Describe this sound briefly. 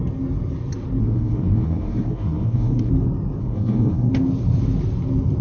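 Engine and road noise of a moving car heard inside its cabin.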